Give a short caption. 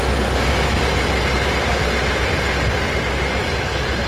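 HST test train with a Class 43 diesel power car running away along the line, its engine rumble and wheel noise on the rails fading steadily.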